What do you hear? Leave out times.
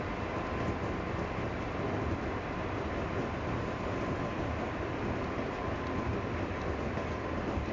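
JR 211 series electric train running along the line, heard from inside the driver's cab: a steady rumble of wheels on rail, with a few clicks over rail joints.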